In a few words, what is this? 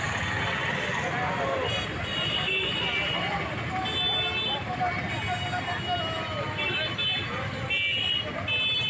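street traffic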